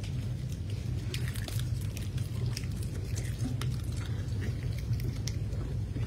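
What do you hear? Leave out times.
Scattered, irregular small crackles and clicks of plastic and foil as prefilled communion cups are opened and handled, over a steady low hum.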